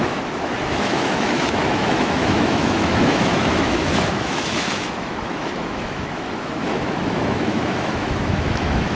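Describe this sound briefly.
Sea surf washing and breaking over boulders on a rocky shore.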